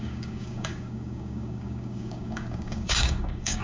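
Plastic clicks from the housing of a battery-powered electric salt and pepper grinder being worked apart by hand: a faint tick about a second in, then a sharp snap about three seconds in and a smaller click just after it.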